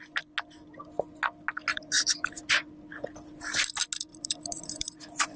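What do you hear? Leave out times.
Small metal screws clicking and scraping against a ceiling fan's metal motor cover as they are set into its holes and turned by hand: an irregular run of short, sharp clicks.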